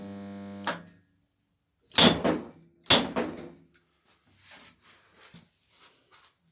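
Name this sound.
spot welder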